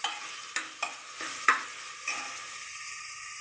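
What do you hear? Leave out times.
Tomatoes and spices sizzling steadily in a pressure cooker pot.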